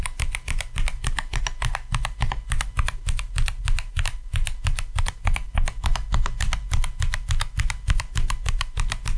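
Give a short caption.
MelGeek Mojo84 mechanical keyboard with custom Kailh Box switches, a polycarbonate plate and a chambered silicone mute pad, its keys pressed one after another in a quick run of clicky keystrokes.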